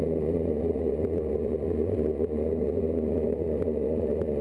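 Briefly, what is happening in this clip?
Diamond DA40 light aircraft's piston engine and propeller droning steadily in flight, heard from inside the cockpit.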